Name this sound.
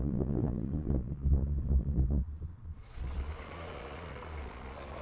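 voices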